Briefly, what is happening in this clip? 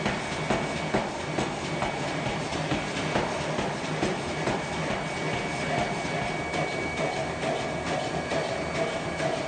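Forging-shop din.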